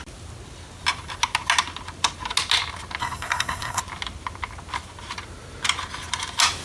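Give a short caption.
Hard plastic model-kit parts clicking and tapping as they are handled and pressed onto the model.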